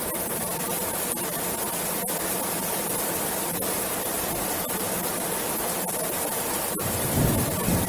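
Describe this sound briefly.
Heavy rain falling steadily on an aluminium roof.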